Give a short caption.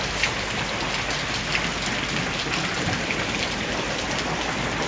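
Steady rain falling on a puddled dirt road and the trees and plants beside it, with many separate drop hits standing out of the even hiss.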